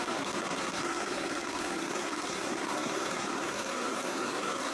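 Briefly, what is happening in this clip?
MBK Booster scooter's two-stroke engine, running for the first time on a new Airsal 70cc cylinder with a Stage6 exhaust.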